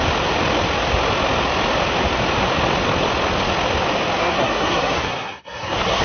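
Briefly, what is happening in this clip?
Steady rushing roar of water released over the crest of Naruko Dam in its curtain-like 'sudare' release, sheets of water falling down the concrete dam face.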